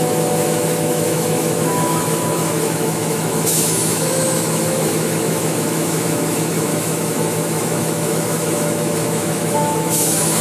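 Automatic car wash heard from inside the car: a steady hum of the wash machinery with water spraying over the car. The spray surges to a louder hiss about three and a half seconds in and again near the end.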